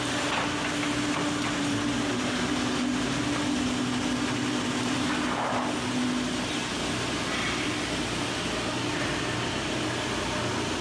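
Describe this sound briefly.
Finger jointing line running: a steady machine hum with mid-pitched tones that start and stop, and scattered knocks and clicks as boards move through.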